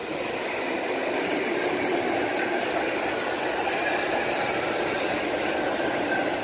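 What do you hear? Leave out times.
Freight train of open wagons behind a TRAXX electric locomotive rolling past at speed: a steady rumble and rattle of wheels on the rails.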